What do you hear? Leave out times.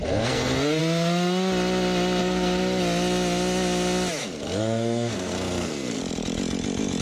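Husqvarna 435 two-stroke chainsaw revved up to full throttle and back down to idle several times.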